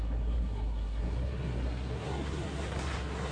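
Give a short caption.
An off-road 4x4's engine drones steadily at low revs while it drives through water-filled ruts, with water splashing and rushing under the tyres.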